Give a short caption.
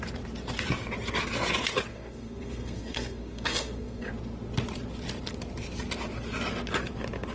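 A cardboard box and plastic packaging being opened by hand: scattered sharp clicks and taps with a few short rustles as the box is pulled open and the plastic sleeve is handled.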